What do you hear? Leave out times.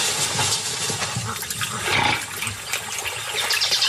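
Wild nature ambience of animal calls over a steady hiss.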